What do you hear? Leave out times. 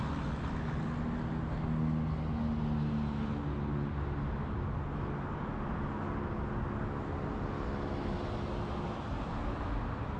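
Highway traffic: steady noise of passing vehicles and tyres.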